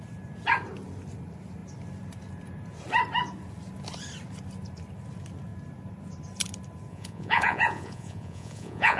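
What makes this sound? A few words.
dog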